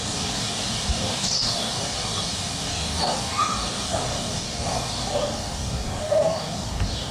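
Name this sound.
birds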